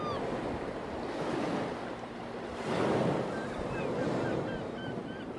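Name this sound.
ocean waves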